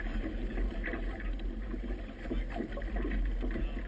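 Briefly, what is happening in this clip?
Wind buffeting the microphone with a steady low rumble over the wash and slap of choppy water against a small boat.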